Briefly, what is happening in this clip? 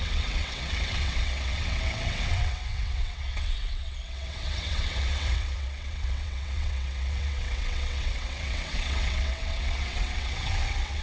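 Go-kart heard from onboard, running laps: its motor's pitch rises as it accelerates and drops back off several times, over a heavy low rumble of chassis vibration.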